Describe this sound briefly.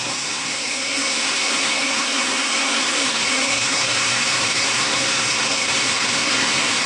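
Electric countertop blender running, blending a thin liquid batter of eggs, oil, sugar and lemon juice.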